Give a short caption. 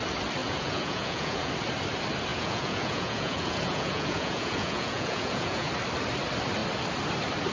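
Mountain stream rushing over rocks and shallow rapids.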